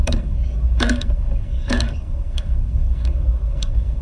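Homemade single-solenoid engine built from a Cox .049 model engine, clicking slowly and unevenly: six separate sharp clicks, the loudest two with a dull thunk, as the solenoid pulls in. Its micro switch is playing up.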